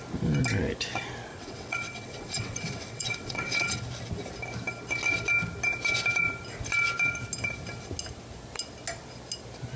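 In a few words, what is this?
glass shade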